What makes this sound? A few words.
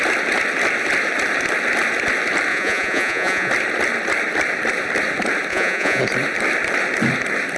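applause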